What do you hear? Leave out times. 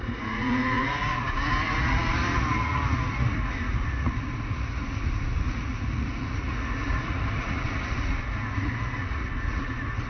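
Dirt bike engine running hard along a sandy trail, its pitch rising and falling again and again as the rider works the throttle and shifts, over a dense low rumble of wind on the helmet-mounted microphone.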